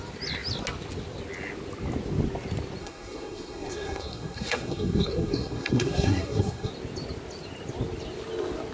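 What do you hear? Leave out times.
Gusty wind buffeting the microphone.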